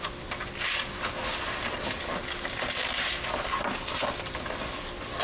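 Pages of a large paperback picture book being turned and handled: paper rustling and sliding, with several short flicks and a longer rustle about two and a half seconds in.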